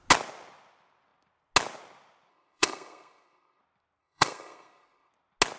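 Five shots from a Glock 43 subcompact 9mm pistol, fired one at a time about one to one and a half seconds apart. Each sharp crack trails off in a brief echo.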